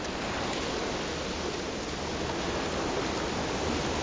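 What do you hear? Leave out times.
Ocean surf breaking and washing up a sandy beach: a steady rushing that swells and eases slowly.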